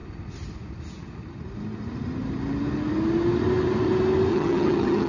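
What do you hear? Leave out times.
Kenworth side-loader garbage truck's diesel engine revving up as the truck gets under way.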